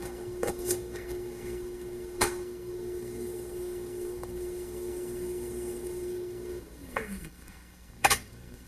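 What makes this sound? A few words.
potter's wheel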